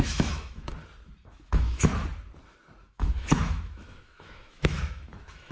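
Muay Thai strikes smacking into hand-held Thai pads, about six sharp hits, some in quick pairs, each followed by a short hiss.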